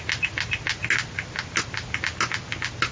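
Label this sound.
packaging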